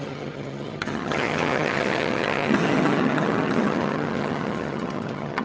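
A carrom striker is flicked across the board and strikes the carrom men with a single sharp click near the end. Before it there is a swell of diffuse background hall noise.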